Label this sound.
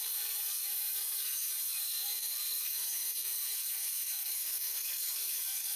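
angle grinder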